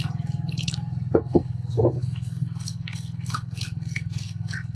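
Water poured from a small clay cup splashing into a clay pot onto salt for about the first second, then a wooden spoon knocking against the clay pot three times and clicking and scraping inside it as it stirs the salt water. A steady low hum runs underneath.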